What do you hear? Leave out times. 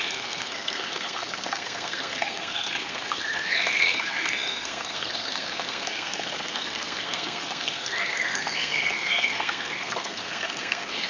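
Water trickling steadily.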